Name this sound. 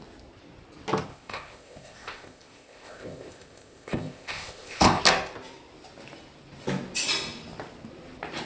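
footsteps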